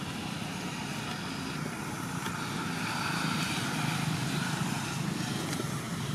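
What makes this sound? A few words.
ambient noise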